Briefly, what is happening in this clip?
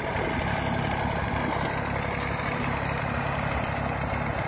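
Mini tractor's engine running steadily as it drives a pesticide sprayer.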